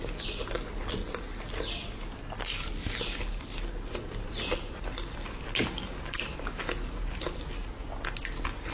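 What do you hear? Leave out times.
Close-miked chewing of soft biryani rice and meat eaten by hand, with many short sharp mouth clicks throughout.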